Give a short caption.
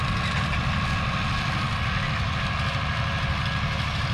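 An engine idling steadily close by.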